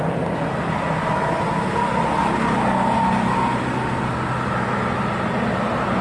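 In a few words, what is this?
vehicle engine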